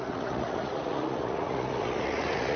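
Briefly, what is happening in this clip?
A bicycle ridden along a road, with wind on the microphone and frequent rattles and knocks from the bike over the road surface.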